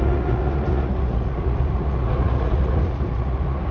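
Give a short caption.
Volvo B7TL double-decker bus on the move, heard from the upper deck: the six-cylinder diesel running steadily under road rumble, with several steady whining tones from the driveline.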